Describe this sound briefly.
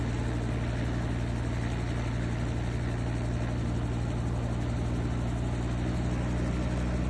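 Robinson R22 Beta II helicopter running on the ground, its four-cylinder Lycoming piston engine and two-blade main rotor turning steadily.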